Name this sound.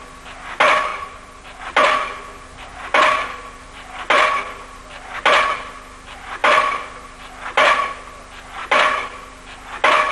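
pile driver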